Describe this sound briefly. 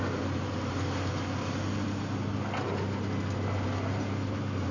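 High-reach demolition excavator's diesel engine running steadily as its boom works into a brick building, with intermittent crashes and clatter of falling brick and debris.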